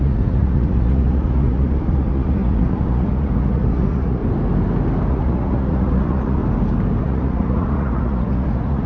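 BMW 745Li's 4.4-litre V8 idling steadily, heard at the rear of the car near the dual exhaust.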